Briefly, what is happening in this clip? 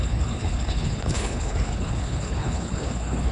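Insects chirping in a steady, rapid high-pitched trill over a low rumble.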